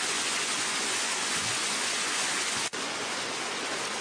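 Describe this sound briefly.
Waterfall: a loud, steady rush of falling water.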